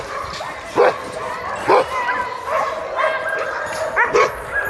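A yard full of sled dogs barking and yipping. One close dog gives a loud bark about once a second at the start and again in a quick cluster near the end, while other dogs keep up high, wavering cries behind.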